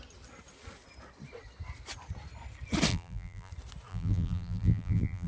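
Dogs playing on dry grass, with one short, sharp dog bark about two and a half seconds in, the loudest sound, followed by a run of low thuds.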